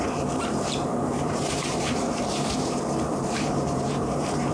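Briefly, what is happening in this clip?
Soft rustling and scratching of a shiny fabric drawstring pouch being handled and turned over in the hands, in scattered faint scrapes, over a faint steady hum.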